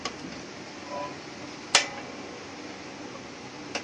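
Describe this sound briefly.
Manual cup sealing machine being worked by hand.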